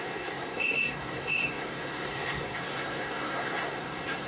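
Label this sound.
cricket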